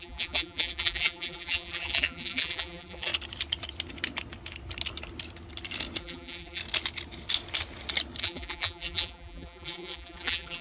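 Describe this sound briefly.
Irregular plastic clicks and snaps of a Transformers War for Cybertron Siege Chromia action figure being transformed by hand, its parts clicking and rattling as they are moved.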